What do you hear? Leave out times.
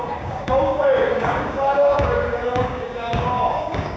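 Basketball dribbled on a hardwood gym floor, with scattered sharp bounces, under the shouts and chatter of players, coaches and spectators echoing around the gymnasium.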